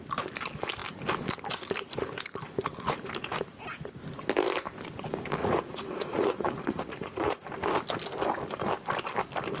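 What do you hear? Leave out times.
Close-miked eating of spicy kimchi pasta: noodles slurped in and chewed, a dense, continuous run of small mouth clicks and bites.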